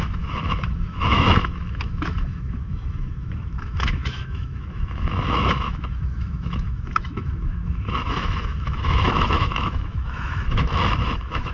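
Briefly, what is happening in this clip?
Wind and water against a small fishing boat, a steady low rumble with recurring rushing surges.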